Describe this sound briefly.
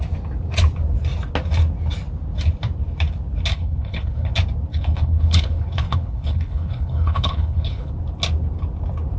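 Screwdriver tightening the pistol-grip screws into an airsoft M4 receiver: a run of light, irregular clicks as the tool turns and reseats in the screw heads, over a low steady hum.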